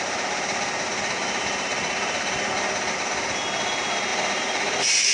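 Steady running noise of an Indian Railways EMU local train pulling away along the adjacent track. Near the end comes a sharp hiss lasting about half a second, which then cuts off.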